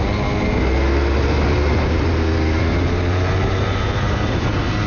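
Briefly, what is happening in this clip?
Go-kart engines running hard during a race, their pitch climbing and dropping again and again as the karts accelerate and slow, over a constant rumble of noise.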